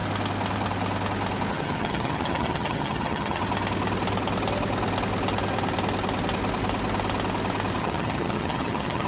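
Barudan computerized embroidery machine stitching at speed: a steady, rapid, even needle clatter over a constant low hum.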